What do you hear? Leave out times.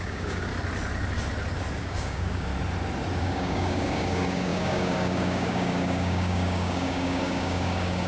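A TRA DR3000 diesel multiple unit rolling past slowly as it pulls into the station, its diesel engines running with a steady low hum.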